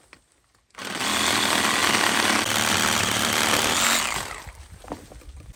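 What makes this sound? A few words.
chainsaw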